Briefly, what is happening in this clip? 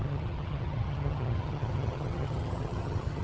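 Wind buffeting an action camera's microphone.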